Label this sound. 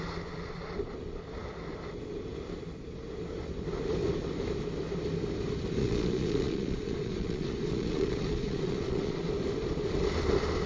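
wind noise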